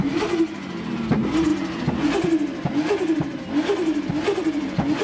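Big single-turbo engine in a modified Nissan S14, blipped by hand at the throttle, its revs rising and falling in short bursts about twice a second, with sharp cracks among them.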